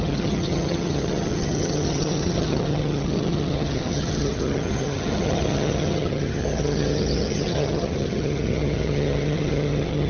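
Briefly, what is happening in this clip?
Go-kart engine running hard from on board, its pitch rising and falling through the corners, with tyres squealing at times on the smooth concrete track.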